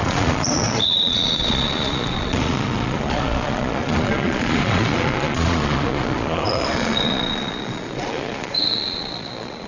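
Basketball play in an echoing sports hall: the ball bouncing on the court in irregular knocks, and sneakers squeaking on the floor in several high, drawn-out squeals, with players' voices calling out.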